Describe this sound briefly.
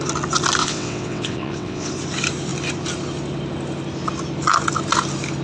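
Plastic toy backhoe scoop digging into sand and tipping it into a plastic toy dump truck's bed: scattered soft crunches and scrapes of sand at irregular moments. A faint steady low hum runs underneath.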